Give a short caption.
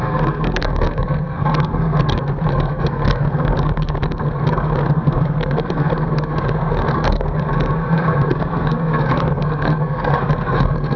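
Fat bike riding over snow: a loud, steady rolling drone from the wide tyre, with frequent clicks and rattles throughout.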